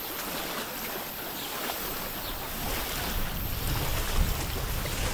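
Wind buffeting the microphone: an uneven low rumble that builds from about one and a half seconds in, over a steady outdoor hiss.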